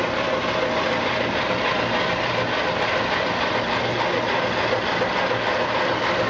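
Nylon-brush roller peeling machine running with a load of onions churning over its brushes: a steady motor hum under a dense, even rattle and hiss.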